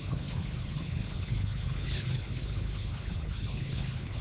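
Outdoor forest ambience: a steady low rumble with faint rustling of dry leaf litter and twigs as small monkeys move through the undergrowth.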